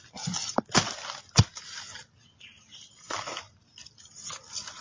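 Dry leaf litter and undergrowth rustling and crunching as a digging tool is pushed through them, with three sharp clicks in the first two seconds.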